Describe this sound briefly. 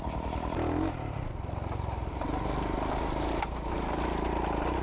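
Royal Enfield Himalayan's single-cylinder engine running as the motorcycle is ridden over rough dirt, its engine note rising and falling with the throttle.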